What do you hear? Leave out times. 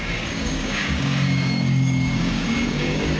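An electric shop machine running steadily: a high, even whine over a rush of air.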